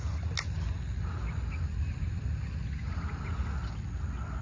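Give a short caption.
Outdoor ambience: a low steady rumble.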